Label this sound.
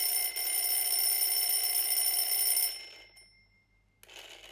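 alarm clock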